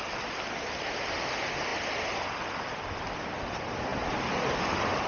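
Ocean surf washing onto the beach, a steady rush that swells a little louder near the end.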